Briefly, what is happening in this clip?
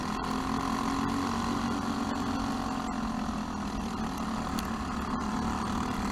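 A Briggs & Stratton LO206 single-cylinder four-stroke kart engine at racing speed, heard on board the kart.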